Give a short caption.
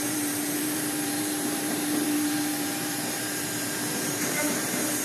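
A Blue Elephant 2131 ATC CNC router's spindle runs steadily, its bit cutting letter shapes into a board, with a constant hum under the cutting noise.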